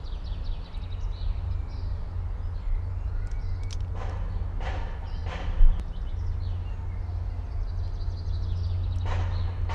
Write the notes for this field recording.
12:24 Friedhof Columbiadamm, Berlin, (remote microphone: AOM 5024HDR/ IQAudio/ RasPi Zero/ 4G modem)